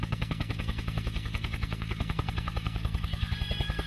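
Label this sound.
helicopter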